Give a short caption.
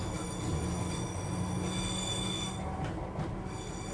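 Wheels of a Class 230 D-Train, a converted London Underground D Stock unit, squealing on the track, heard inside the carriage over the steady drone of its underfloor diesel engines.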